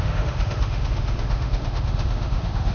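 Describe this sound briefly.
A small engine idling steadily with a low, even drone.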